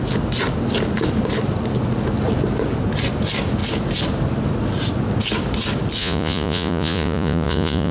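Spatula folding cake batter in a stainless-steel mixing bowl: faint scraping strokes, about three a second, in short runs.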